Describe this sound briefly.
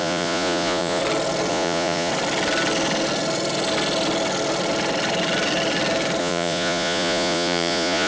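Electric scroll saw running steadily, its fine blade cutting through a thin wooden board. It makes an even motor hum with a steady mid-pitched tone.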